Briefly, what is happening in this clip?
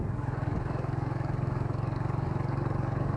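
Motorcycle engine running steadily while riding.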